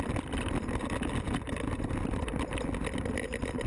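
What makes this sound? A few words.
engine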